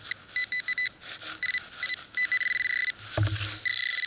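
Metal detector's target tone: a string of short high beeps, all on one pitch, then from about four seconds in a steady unbroken tone. A dull thump comes just before the steady tone. The tone signals a buried metal target reading in the copper-penny range.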